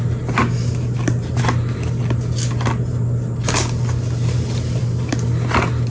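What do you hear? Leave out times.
Topps Chrome trading cards being flipped through one by one: a string of short, irregular swishes and clicks as each card slides off the stack, over a steady low hum.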